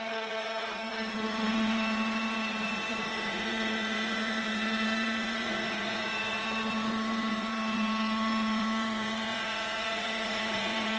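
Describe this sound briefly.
Small battery motor of a Casdon toy Dyson V8 cord-free vacuum running with a steady high whine with many overtones.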